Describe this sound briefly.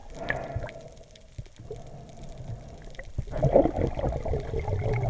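Water gurgling and sloshing, muffled as heard by a camera in an underwater housing.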